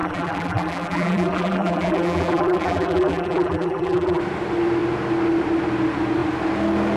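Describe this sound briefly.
BMW E39 M5's 4.9-litre V8 accelerating hard, heard from inside the cabin with the tunnel walls echoing it back.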